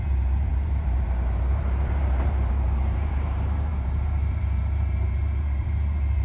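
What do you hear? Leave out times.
Bucket truck's engine idling steadily while its hydraulics move the boom and bucket.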